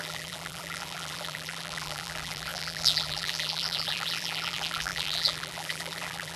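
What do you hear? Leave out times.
Outdoor bird ambience over a steady hiss and a steady low hum: two spells of fast, high trilling birdsong.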